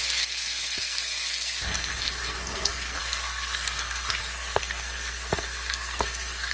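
Bathroom sink faucet running in a steady stream, with a few light clicks in the second half.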